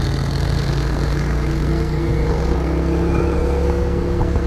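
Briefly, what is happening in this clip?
Honda CX650 cafe racer's V-twin engine through Peashooter mufflers, heard on board while riding, its pitch rising and falling repeatedly as it accelerates and shifts through the gears.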